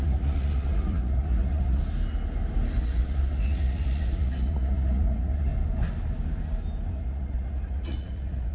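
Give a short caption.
Covered hopper cars of a BNSF grain train rolling past, with steady wheel squeal, a low rumble and an occasional sharp clunk from the wheels.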